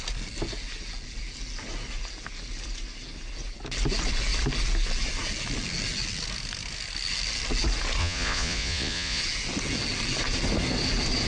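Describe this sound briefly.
Mountain bike descending a dirt trail at speed: tyres rolling over loose earth and the bike rattling over bumps, with wind buffeting the microphone as a low rumble.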